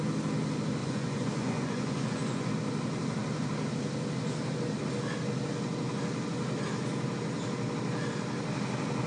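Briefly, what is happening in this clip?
Cabin sound of a 1998 Nova Bus LFS under way: its Detroit Diesel Series 40 inline-six diesel drones steadily, mixed with road noise. The drone swells a little a few times.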